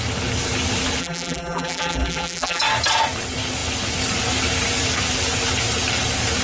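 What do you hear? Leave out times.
Hot oil sizzling steadily as a flounder deep-fries, over a faint steady hum.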